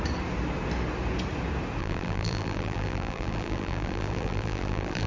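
A few faint, sharp clinks of a metal spoon against ceramic dishes, the clearest about two seconds in, over a steady low hum.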